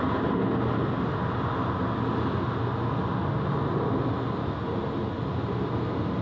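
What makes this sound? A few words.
engine rumble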